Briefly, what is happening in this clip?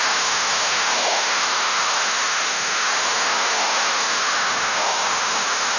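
Pressure-washer jet spraying onto a wet, soapy rug: a steady hiss of high-pressure water hitting the pile and splashing on the floor.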